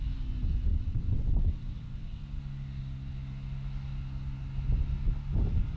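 Wind buffeting the microphone in gusts over a steady low motor hum. The gusts are strongest about one and a half seconds in and again near the end.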